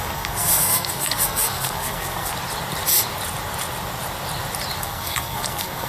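Bernese mountain dog chewing a pig's ear: irregular wet crunches and clicks, with a steady low rumble underneath.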